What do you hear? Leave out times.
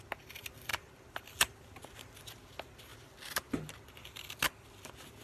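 Knife blade whittling a small block of wood, shaving off its corners: faint, irregular snicks and short scrapes as chips are cut away.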